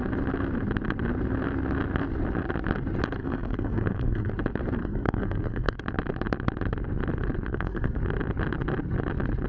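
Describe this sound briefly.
Off-road side-by-side's engine running under way across rough grass, its note rising and falling with the throttle, with wind buffeting the hood-mounted microphone.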